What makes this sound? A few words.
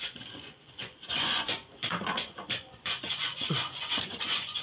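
handsaw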